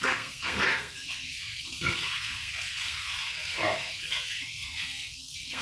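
Pigs giving short calls, about five in a row, a few loud ones close together at the start and the rest spaced out.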